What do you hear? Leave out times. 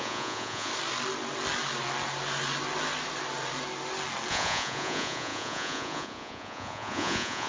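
Monster truck's supercharged V8 engine revving hard, its pitch swinging up and down as it is driven.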